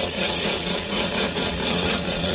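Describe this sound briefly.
A wood lathe spins a Kaizuka juniper blank while a gouge cuts it, making a loud, steady rough cutting noise over the low motor hum.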